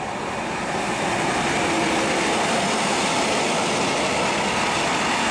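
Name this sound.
freight train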